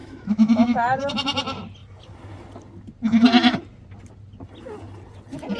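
Goat bleating three times: a long, wavering bleat about half a second in, a shorter one around three seconds in, and another starting near the end.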